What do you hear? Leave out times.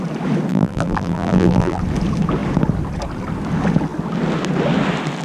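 Kayak paddle strokes on calm water.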